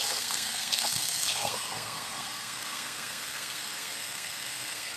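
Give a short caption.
Bathroom faucet running, its stream pouring into a small plastic tub in the sink.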